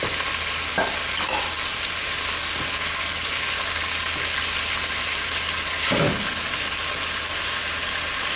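Diced bacon sizzling in hot sausage grease in a pot, a steady frying hiss. A sharp click comes about a second in, and a brief knock about five and a half seconds in.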